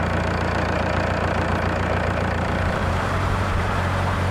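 Narrowboat's engine running steadily under way, an even low hum.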